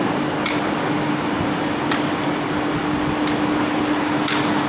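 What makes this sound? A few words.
hammer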